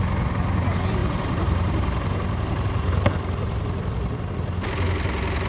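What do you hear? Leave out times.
Tractor engine running steadily with a low, even hum, and a couple of faint clicks.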